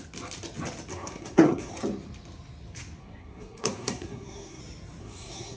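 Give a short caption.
Footsteps and scuffs on a concrete patio.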